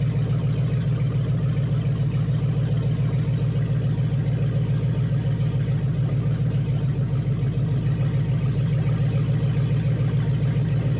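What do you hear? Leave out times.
Chrysler 6.1 Hemi V8 on an engine run stand idling steadily at about 800 rpm, running on a new Hotwire wiring harness.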